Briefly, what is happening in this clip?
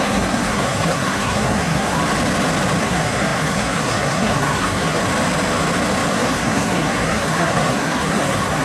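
Hwacheon Hi-M G1 vertical machining center milling graphite with a 6 mm end mill, its spindle at 12,000 rpm: a steady running noise with a constant tone.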